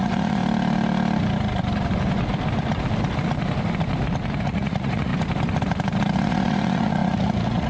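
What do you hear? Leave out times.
A winged dirt kart's small engine, heard from on board at racing speed.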